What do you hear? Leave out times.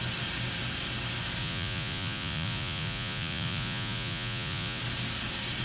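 Doosan DNM 5700 vertical machining center running with a steady hum and hiss.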